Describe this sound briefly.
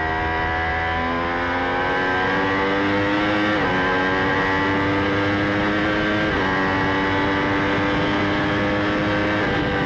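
Superbike engine heard from onboard at full race pace, its pitch climbing as it accelerates and stepping at each upshift down the straight.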